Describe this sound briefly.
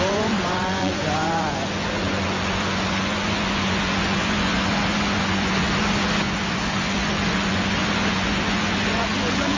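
Heavy rain pouring steadily, a loud, dense hiss, over a steady low hum.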